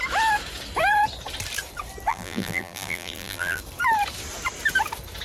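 Young puppies whimpering: a string of short, high-pitched squeaky cries, most of them rising in pitch, coming every half-second or so.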